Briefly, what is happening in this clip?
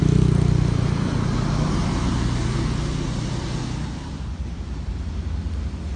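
Highway traffic on a wet road, with coaches, cars and trucks driving past: a steady low engine rumble and a tyre hiss on the wet surface. The hiss swells and fades several times as vehicles go by.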